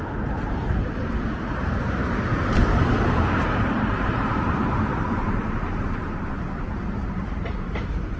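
A vehicle passing by: a steady noise that swells about two and a half seconds in and then slowly fades.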